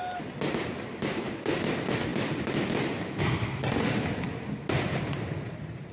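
Fireworks display: aerial shells bursting in a rapid barrage of loud bangs with crackling between them. The bangs start about half a second in, are heaviest in the middle and thin out near the end.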